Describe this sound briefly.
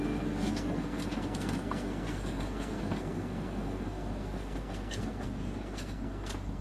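Two-foot gauge Ng15 steam locomotive and four carriages running down a grade, the wheels clattering over the rail joints.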